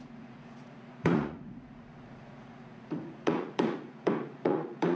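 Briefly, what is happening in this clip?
Hammer tapping on the pine boards of a wooden 10-frame deep beehive box, knocking a part into place during assembly. Three spaced taps come first.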